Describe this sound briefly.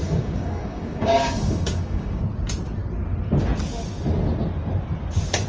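Children's narrow-gauge railway train running, heard from aboard: a steady low rumble of wheels on track with sharp clicks and knocks scattered through.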